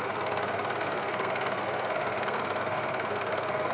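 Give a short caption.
A Super 8 film projector running: an even, unchanging mechanical whirr.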